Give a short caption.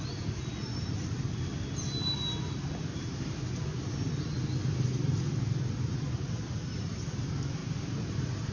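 Steady low rumble of distant road traffic, with a few faint high chirps now and then.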